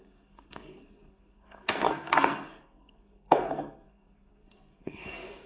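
Food being served by hand at a table: a few short knocks and clinks of fingers and a small glass bowl against a plate, then a soft scrape as greens are tipped out of the bowl, over a faint steady high whine.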